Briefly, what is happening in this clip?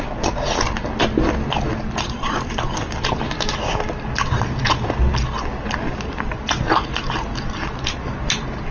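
Close-up biting and chewing of a watermelon-shaped jelly dessert.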